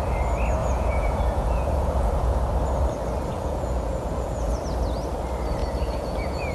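A chorus of many common toads calling together at their spawning pond: a steady, soft, overlapping croaking from toads paired up to spawn.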